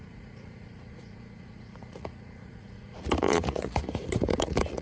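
A hand handling the recording phone: after a stretch of quiet steady background, a jumble of loud thumps, rubs and scrapes on the microphone starts about three seconds in.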